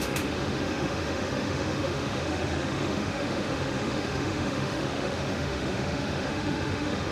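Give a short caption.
Steady hum of an electric train's ventilation and onboard electrical equipment, heard inside the driver's cab during a station stop, with a few faint clicks.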